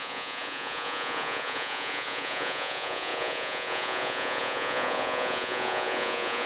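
Several 1600cc off-road race buggies with air-cooled VW flat-four engines running hard on a dirt track, their engine notes overlapping and rising and falling as they circulate.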